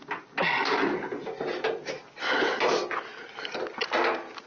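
A handful of separate metallic clunks and rattles as parts around a ride-on mower's steering column and gear shifter are handled and worked by hand, with the engine not running.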